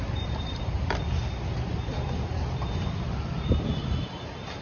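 Steady low rumble of street traffic, with a short click about a second in and a sharper knock about three-quarters of the way through.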